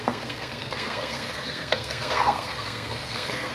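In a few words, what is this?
frying pan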